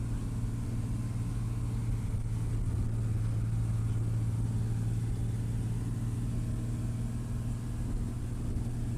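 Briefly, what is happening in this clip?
Marcopolo Senior Midi bus's diesel engine and road noise heard from inside the passenger cabin while the bus is under way.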